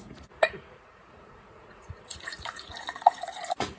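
A single sharp click about half a second in, then a quiet stretch, then faint rustling with small ticks in the second half.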